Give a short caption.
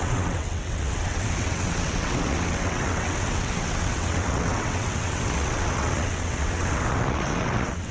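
Freefall airflow blasting over a helmet camera's microphone.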